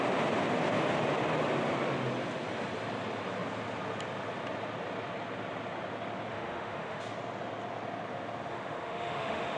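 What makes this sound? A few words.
bus engine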